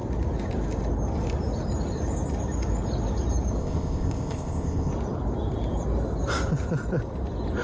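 Steady low rumble with faint bird chirps while a lure is reeled in on a fishing reel. Near the end, three short, loud tones in quick succession, each falling in pitch.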